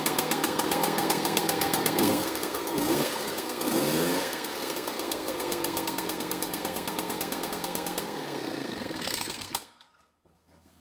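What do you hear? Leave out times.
A few faint handling knocks.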